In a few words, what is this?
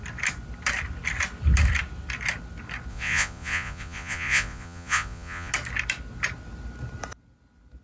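lego toy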